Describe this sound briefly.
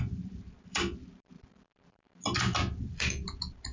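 Computer keyboard keys clicking in short irregular bursts, a few strokes heavier than the rest.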